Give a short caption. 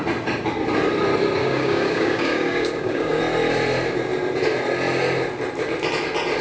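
Motor vehicle engine running steadily close by.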